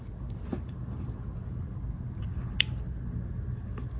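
Soft brush strokes on xuan paper, a loaded Chinese painting brush pressing out petals, over a low steady hum, with one sharp click about three-quarters of the way through.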